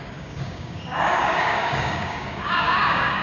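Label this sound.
volleyball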